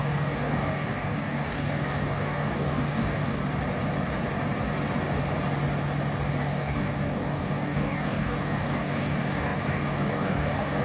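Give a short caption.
Warmianka threshing machine running at speed under flat-belt drive while sheaves are fed into its drum: a loud, steady mechanical drone with an even hum.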